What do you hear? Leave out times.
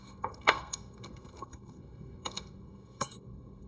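Scattered short clicks and crinkles from a disposable aluminium foil pan as raw chicken thighs in it are seasoned from a bottle and moved by hand.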